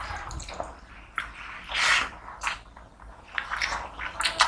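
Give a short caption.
Close-miked eating: a man chewing rice and curry with wet mouth smacks and clicks, and the soft squish of fingers mixing rice on the plate, in irregular bursts.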